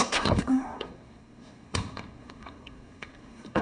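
Hand tools clinking, tapping and knocking against the metal of a truck's front end while a bolt is worked on. There is a quick clatter in the first half second, then scattered light taps and a sharper knock near the end.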